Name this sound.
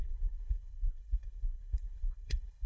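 water lapping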